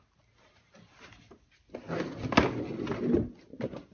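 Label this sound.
handling noise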